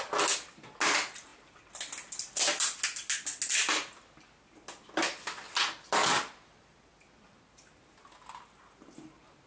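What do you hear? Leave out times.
Steamed crab legs being snapped and cracked apart by hand.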